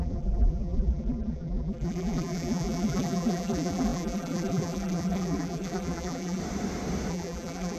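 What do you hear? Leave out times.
Low, steady rumble of a car rolling slowly, heard from inside the cabin.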